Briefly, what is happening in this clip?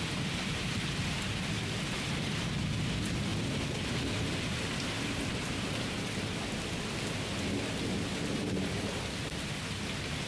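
Steady rain falling through a thunderstorm, with low rumbles of thunder rolling in several times.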